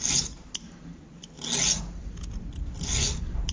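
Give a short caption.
A small file rasping across the teeth of a Victorinox Hiker Swiss Army knife's saw blade held in a vise, sharpening the teeth.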